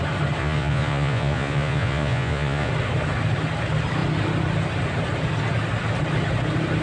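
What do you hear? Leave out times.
Steady engine and traffic rumble with a low hum, a constant background that neither rises nor falls.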